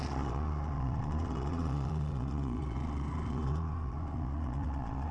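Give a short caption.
Dirt bike engine heard close up from the bike's own handlebar mount, ridden slowly on a rough trail with the throttle opened and closed again and again, so the revs keep rising and falling.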